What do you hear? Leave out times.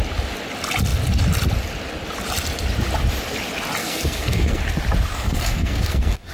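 Wind buffeting the microphone in irregular low gusts, over the rush of water around a small paddled wooden boat on a fast ebb-tide river.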